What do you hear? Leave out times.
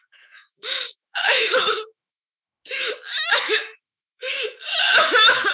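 A woman crying in sobs: gasping, breathy bursts with wavering whimpers, coming again and again with short silent gaps between them.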